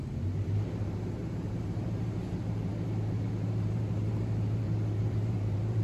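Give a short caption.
A steady mechanical hum from a motor or pump running.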